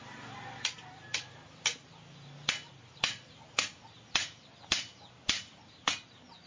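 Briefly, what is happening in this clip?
Hammer striking metal.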